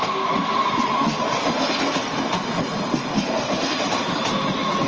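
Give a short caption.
S-Bahn electric multiple unit pulling out and rolling past close by: a steady rumble of wheels on rail with scattered clicks over the rail joints.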